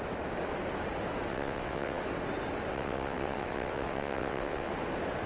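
Steady rush of flowing creek water over a shallow riffle, an even noise that holds at one level throughout.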